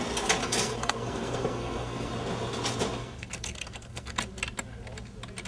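An office printer runs with a dense clatter of mechanical clicks for about three seconds. After that the noise drops to quieter, irregular computer-keyboard typing.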